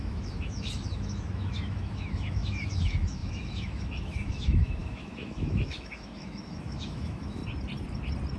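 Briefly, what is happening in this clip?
Many small birds chirping and calling, short rapid notes scattered throughout, over a steady low rumble.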